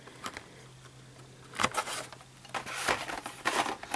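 Hot Wheels blister-pack cards being handled and shuffled. Scattered clicks about two seconds in give way to a run of plastic crinkling and card rustling, over a faint steady hum.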